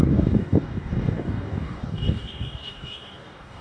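Low rumbling wind and handling noise on a phone microphone, loudest in the first second and a half, with a single knock about three-quarters of a second in. A faint, high, steady tone sounds for about a second just past the middle.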